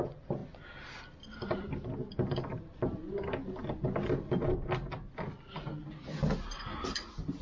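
Key working the lock of a hotel room door: a run of small metallic clicks and rattles from the lock and handle, with a louder clunk about six and a half seconds in as the lock gives.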